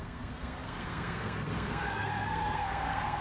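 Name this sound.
truck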